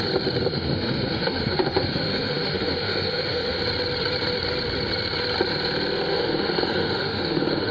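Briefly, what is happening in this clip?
Vehicle engine running steadily as the vehicle drives along, heard from a camera mounted on it.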